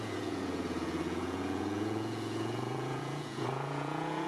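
Off-road 4x4 engine revving, its pitch wandering up and down, with a brief dip about three and a half seconds in.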